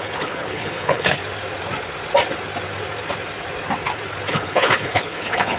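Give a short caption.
Stainless steel kitchen vessels and plates clanking as they are handled and set down, more than a dozen sharp knocks at irregular intervals over a steady background hum.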